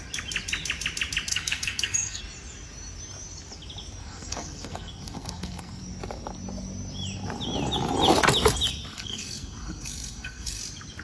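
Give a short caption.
Garden birds singing: repeated fast trills and short falling chirps.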